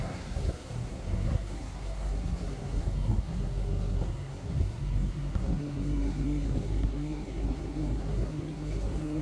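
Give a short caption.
1984 Johnson 70 hp three-cylinder two-stroke outboard running under way.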